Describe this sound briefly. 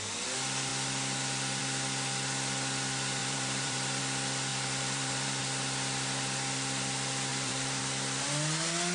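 Toyoda FA-550II horizontal machining center's gear-head spindle running with a steady whine.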